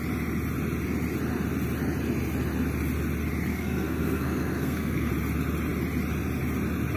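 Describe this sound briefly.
Steady engine-like drone over a low hum.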